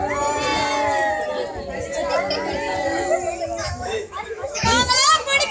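Children's voices speaking and calling out, the voices getting louder and higher-pitched for the last second or so.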